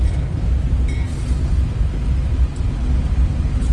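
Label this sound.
train horn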